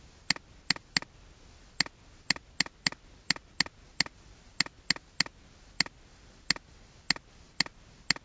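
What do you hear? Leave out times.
Computer mouse button clicking: single sharp clicks at irregular intervals, often two or three in quick succession, over a faint background hiss.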